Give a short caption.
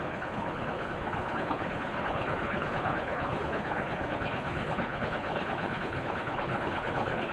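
Steady machine-like running noise.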